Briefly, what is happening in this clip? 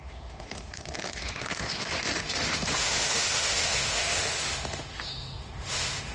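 A peacock shaking his fanned train in display.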